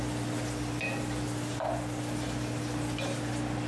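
Wooden spoon stirring chopped dasheen bush leaves in a cooking pot, with three light clinks against the pot over a steady low hum.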